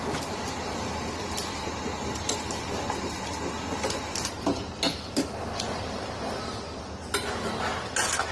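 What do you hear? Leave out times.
Metal tongs clinking and scraping against a steel pot as boiled pork pieces are lifted out of the water.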